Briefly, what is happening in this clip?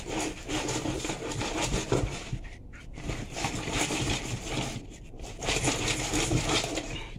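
A hedgehog fish (porcupinefish) being cut and skinned by hand with a knife in a stainless steel sink: irregular wet scraping, rustling and handling noises with a few small clicks.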